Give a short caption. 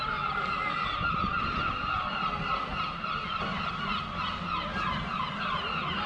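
Many birds calling at once, a dense unbroken chatter of short chirps, over a low outdoor rumble.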